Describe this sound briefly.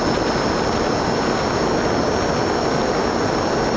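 FPV model aircraft's motor and propeller running steadily in flight, picked up by the onboard camera together with rushing wind, with a thin high whine on top.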